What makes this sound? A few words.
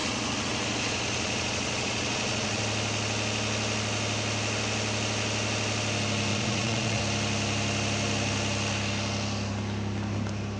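car engine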